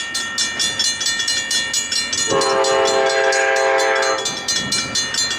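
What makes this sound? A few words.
passenger train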